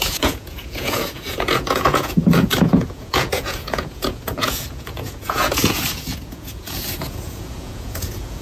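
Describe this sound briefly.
Wooden picture frames and fabric being handled.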